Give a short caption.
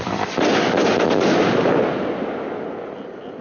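Cloud Connected, a 259-shot 30 mm fireworks cake, firing: volleys of shots bursting into stars with dense crackling.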